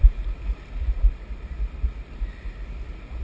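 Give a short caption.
Shallow river water splashing and sloshing, with wind buffeting the microphone.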